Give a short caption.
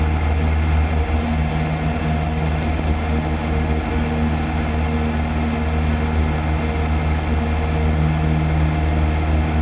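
Cub light aircraft's piston engine and propeller running steadily in cruise flight, with a constant drone and no change in pitch. Wind rushes over the externally mounted microphone.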